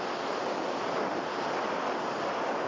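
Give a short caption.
Sea-Doo jet ski engine running at speed, mixed with wind buffeting the microphone and rushing water from the hull and wake.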